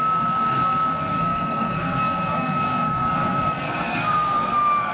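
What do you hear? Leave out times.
Klimov VK-1 centrifugal-flow turbojet running on a test stand: a loud, steady jet rush with a strong high whine.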